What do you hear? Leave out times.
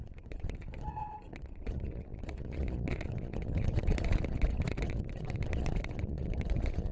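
Mountain bike riding over rough, boggy moorland: wind buffeting the camera microphone, with a steady clatter of rattles and knocks from the bike as it bumps over the ground.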